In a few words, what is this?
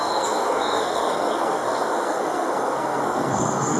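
songbird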